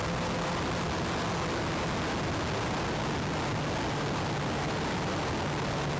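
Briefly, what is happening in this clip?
1991 Yamaha FZR1000's inline-four engine idling steadily.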